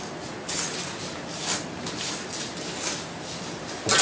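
Soft strokes of a comb brushing through wig hair, with faint rustling, and a louder short scrape or hiss about four seconds in.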